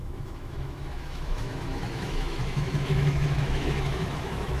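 A Hornby model coach's metal wheels rolling along OO-gauge flex track: a steady low rumble with a hiss over it, growing louder about two to three seconds in.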